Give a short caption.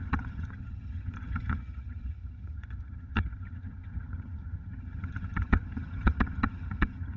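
Mountain bike descending rough dirt singletrack at speed: a steady wind rumble on the action camera's microphone, with the bike's constant rattling and many sharp knocks as it runs over bumps.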